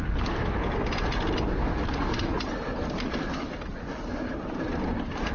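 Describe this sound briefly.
Haibike AllMtn e-mountain bike rolling down a dirt flow trail: steady tyre and wind rumble, with frequent clicks and rattles from the bike over the bumps.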